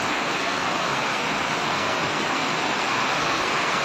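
Heavy typhoon rain falling steadily, an even, unbroken hiss of downpour.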